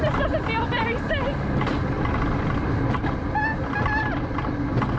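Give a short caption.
Alpine coaster sled running along its metal track.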